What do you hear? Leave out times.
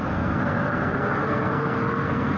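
Mercedes-AMG GT's twin-turbo V8 running as it rolls slowly past in street traffic.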